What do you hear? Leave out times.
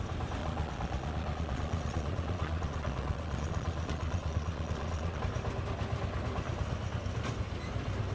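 Công nông farm truck's single-cylinder diesel engine running with a steady, rapid beat.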